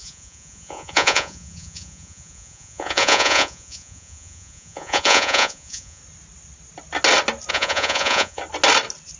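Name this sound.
coins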